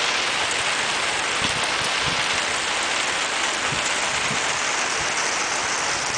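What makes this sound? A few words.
rain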